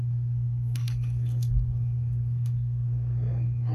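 Trading cards and a clear plastic card sleeve being handled, giving a few faint clicks and rustles about a second in and one more a little after the middle, over a steady low hum.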